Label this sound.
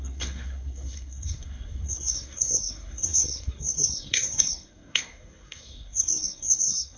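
bird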